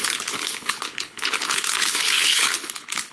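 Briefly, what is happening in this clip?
Plastic anti-static bag crinkling and crackling as a graphics card is lifted out of foam packing and slid out of it.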